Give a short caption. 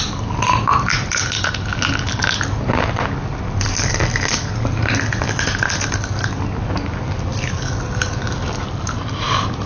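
Crack-Ups popping candy crackling and popping in the mouth.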